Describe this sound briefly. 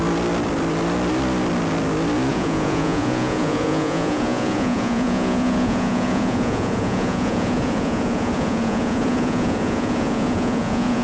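Small engine of an off-road vehicle running under varying throttle as it is ridden over a rutted, muddy track, its pitch rising and falling.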